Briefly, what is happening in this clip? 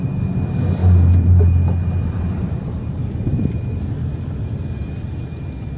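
Inside the cabin of an Isuzu D-Max pickup on the move.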